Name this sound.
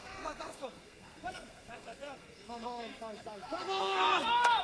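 men shouting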